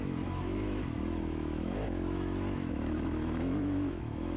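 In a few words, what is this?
dirt bike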